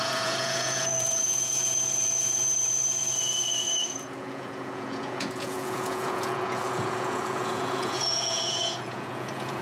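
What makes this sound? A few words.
lathe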